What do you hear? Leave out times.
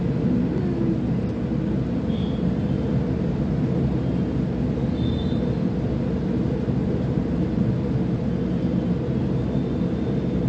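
A steady, low mechanical hum that does not change in pitch or level.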